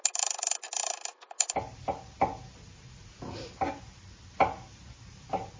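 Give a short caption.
Kitchen knife slicing button mushrooms on a wooden cutting board.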